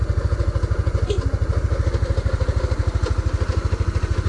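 Yamaha Mio Sporty scooter's small single-cylinder four-stroke engine idling steadily, with a quick, even putter.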